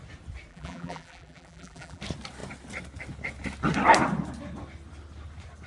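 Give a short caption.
Dogs playing and chasing on grass, faint.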